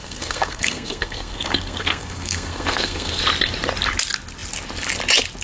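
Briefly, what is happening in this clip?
Close-miked wet eating sounds from barbecue-sauced chicken drumsticks: chewing, sticky lip smacks and clicks.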